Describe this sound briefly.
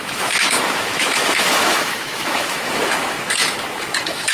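Handling noise.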